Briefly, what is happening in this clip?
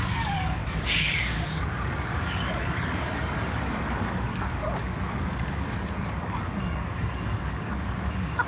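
A live-haul poultry truck's diesel engine idling with a steady low rumble.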